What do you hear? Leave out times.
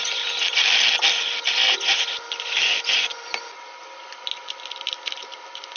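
Rubber plucker fingers being pushed through the holes of an aluminium feather plate and their nuts tightened with a wrench: several bursts of rubbing and squeaking, with scattered clicks and metal taps, over a faint steady hum.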